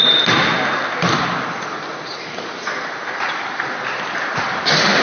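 A basketball bouncing on a hardwood gym floor in a large echoing sports hall: three dribbles in the first second and a half, then after a quiet stretch the ball drops back onto the floor with a sharp bounce near the end.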